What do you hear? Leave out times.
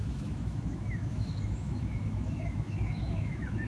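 Outdoor background.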